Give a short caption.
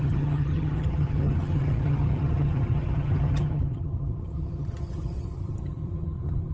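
Nissan 240SX's 2.4-litre four-cylinder engine idling steadily, heard from inside the cabin.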